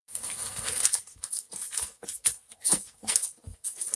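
Newspaper bedding rustling and crinkling in irregular bursts as a mother dog and her young puppies shift about on it in a wicker basket.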